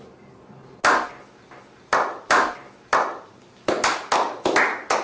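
A slow clap by a small group: single hand claps, each with a short echoing tail, about a second apart at first, then quickening and overlapping as more hands join in.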